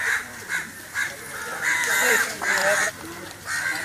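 Birds cawing: a string of short harsh calls, repeated several times, with a longer run about two seconds in.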